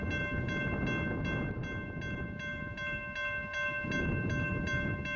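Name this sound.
crossing bell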